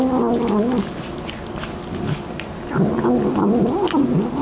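A cat eating wet food from a plate: wet chewing and smacking clicks throughout, with wavering, growly vocal murmurs during the first second and again from about three seconds in.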